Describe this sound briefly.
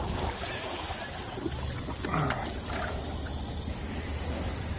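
Steady wind noise on the microphone with a low rumble, over open water.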